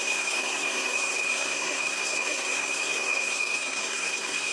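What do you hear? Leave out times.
Ryobi cordless hammer drill in drill mode at low speed, boring a spade bit into a pine timber.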